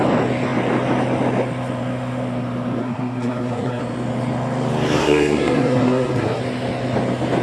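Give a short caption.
Motorbike engine running steadily at cruising speed as a low, even hum, under rushing wind and road noise. Several brief swells of louder rushing noise come and go.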